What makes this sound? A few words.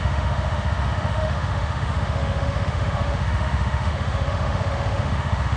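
vehicle engine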